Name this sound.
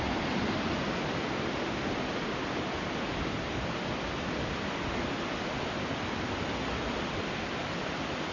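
river rapids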